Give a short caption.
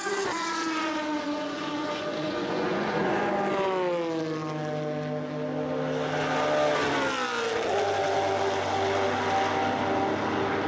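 1997 Lotus Elise GT1 race car's V8 engine running hard on track, its loud note falling in pitch several times between stretches of steady revs.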